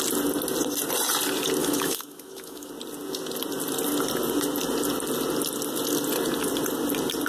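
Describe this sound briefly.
A spoon stirring saucy chicken fajita filling in a crock pot: wet squishing with small clicks and scrapes, over a steady low hum.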